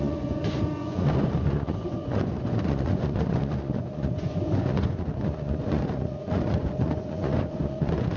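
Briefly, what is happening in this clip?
MEMU electric multiple-unit train running along the track, a steady loud rumble of wheels on rail with scattered clicks over rail joints. A thin whine from the traction motors rises slowly in pitch throughout as the train gathers speed.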